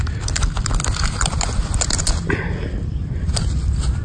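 Nickel strip being pulled off spot-welded 18650 cells with pliers: a quick run of sharp snaps and crackles as the spot welds tear loose, then one more snap near the end.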